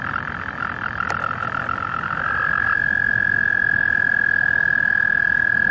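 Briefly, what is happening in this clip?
Male toads calling.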